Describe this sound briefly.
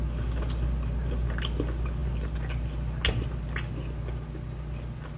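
A person chewing a mouthful of stromboli with the mouth close to the microphone.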